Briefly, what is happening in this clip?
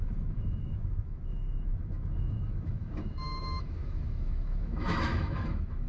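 Renault T480 truck's diesel engine idling, heard as a steady low rumble inside the cab, with a reversing alarm beeping at a regular pace throughout.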